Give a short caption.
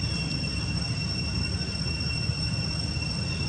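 Steady outdoor ambience: a low rumble with a constant high-pitched whine held on one pitch, and a few faint short chirps and ticks.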